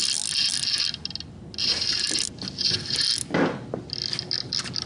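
Spinning reel cranked hard in spurts against a fish pulling on the line, its gears and drag giving a fast clicking whir that stops and starts. A brief rush of lower noise comes about three and a half seconds in.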